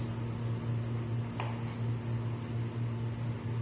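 A steady low hum, with a single knife cut through yardlong beans tapping the cutting board about one and a half seconds in.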